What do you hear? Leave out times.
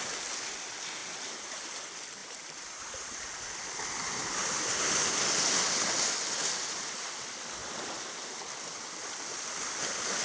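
Small sea waves washing in over shoreline rocks.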